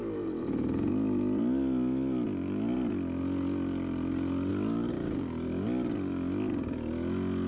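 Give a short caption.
KTM dirt bike engine running while being ridden, its pitch rising and falling again and again as the throttle opens and closes.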